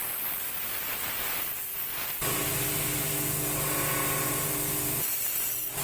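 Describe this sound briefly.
Metal parts of a kerosene stove burner clinking and knocking as they are handled.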